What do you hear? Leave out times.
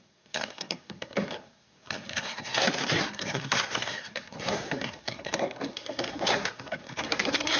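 Stiff clear plastic packing pieces being handled and pulled off a model locomotive: rapid crinkling, clicking and tapping of plastic.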